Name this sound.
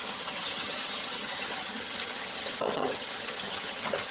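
frying food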